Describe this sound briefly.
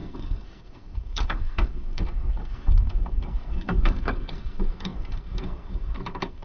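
Clicks, knocks and clunks of a camping trailer's hitch coupling and twin jockey wheel being worked by hand.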